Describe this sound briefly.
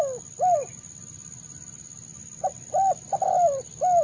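Spotted doves cooing in repeated phrases of three or four notes.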